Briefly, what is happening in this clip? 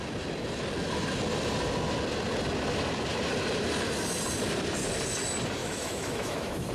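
Freight train cars, open and covered hoppers, rolling steadily through a level crossing.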